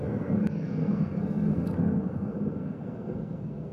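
Airplane flying overhead, a steady drone picked up by the video-call microphone.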